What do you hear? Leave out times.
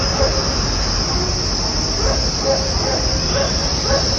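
Steady high-pitched chorus of insects chirring without a break, with brief fainter calls now and then.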